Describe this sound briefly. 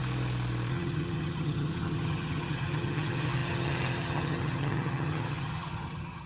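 Cessna 182P Skylane's Continental O-470 six-cylinder piston engine and propeller running at low power.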